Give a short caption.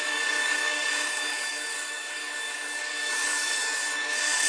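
Powermatic table saw running with a steady whine while its blade cuts through a stack of thin wood strips. The rasping noise of the cut rises and falls slightly as the stack is fed.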